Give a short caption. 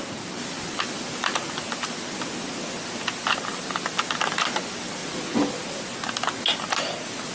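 Plastic 3x3 Rubik's cube being turned by hand: scattered, irregular clicks as its layers snap round, coming in small clusters.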